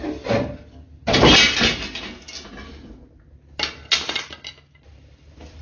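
Rusty steel leaf-spring leaves clanking and scraping against each other as the spring pack is taken apart by hand. There are several separate metallic clanks, the loudest about one and a half seconds in.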